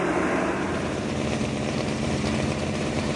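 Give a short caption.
1960s Mopar V8 drag cars. Engines are revved at the starting line.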